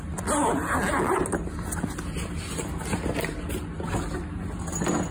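Zip on a Fluke multimeter's soft carry case being pulled open about half a second in, then fabric rustling and light clicks as the meter and its test leads are handled. A sharp knock comes near the end.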